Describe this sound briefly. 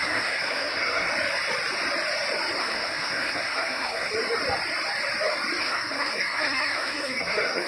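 Grojogan Sewu waterfall: a steady rush of falling water and spray.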